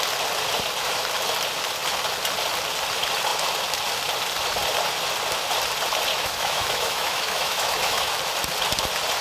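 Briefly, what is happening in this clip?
Heavy hail and rain falling together: a dense, steady hiss of rain peppered with many small ticks of hailstones striking the ground.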